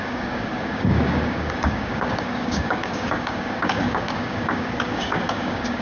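Table tennis rally: a plastic ball struck back and forth, clicking sharply off the rackets and the table. The clicks come about two to three a second, starting about two seconds in with the serve.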